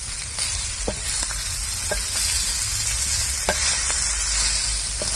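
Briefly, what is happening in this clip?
Spice-stuffed okra frying in oil in a shallow iron pan, giving a steady sizzling hiss. It is turned with a wooden spatula, which adds a few faint short scrapes.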